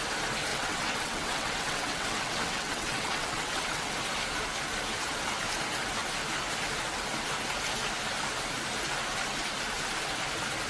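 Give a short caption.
Steady rain falling: an even, unbroken hiss with no single drops or thunder standing out.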